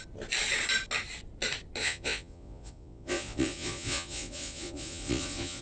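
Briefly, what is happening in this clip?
Paint being brushed onto the inside of a Triumph motorcycle's metal fuel tank.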